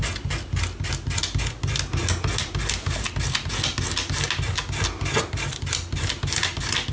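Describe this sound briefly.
Fingertips rubbing quickly over pastel on a watercolour paper painting.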